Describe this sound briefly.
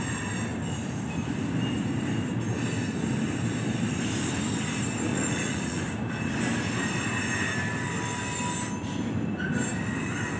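Loaded steel freight cars rolling past with a steady rumble, their wheels squealing in thin high tones that come and go on the curved wye track.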